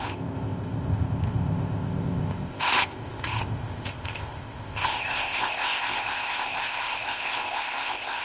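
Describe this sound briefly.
A small drill whines steadily at high speed as it bores a pilot hole into a broken VANOS adjustment-unit mounting bolt, for a screw extractor.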